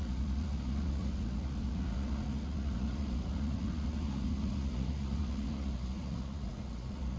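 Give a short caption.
Engine and tyre noise from inside the cab of a vehicle driving on a wet road.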